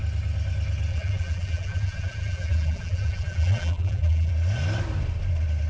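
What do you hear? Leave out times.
1966 Plymouth Barracuda Formula S's 273 Commando four-barrel V8 idling through its single exhaust with a small resonator.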